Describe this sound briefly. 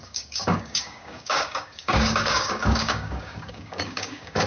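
Dishes and cutlery clinking and clattering as they are handled and set down: a string of sharp knocks.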